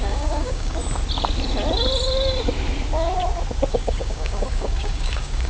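Chickens clucking faintly, a run of short, bending calls; the sound cuts off abruptly near the end.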